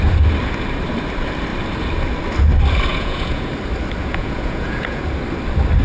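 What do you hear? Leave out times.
Whitewater rapids rushing steadily, heard from water level.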